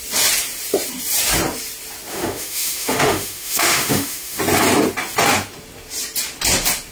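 A run of irregular knocks and clatters in a small kitchen, about half a dozen sharp strikes spread over several seconds, the loudest a little past the middle.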